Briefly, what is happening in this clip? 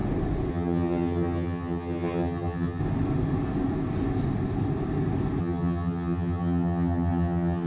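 Steady rumble and hum inside a Market-Frankford Line M-4 subway-elevated car standing at the platform with its doors shut.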